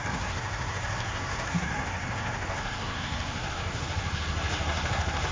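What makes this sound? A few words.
engine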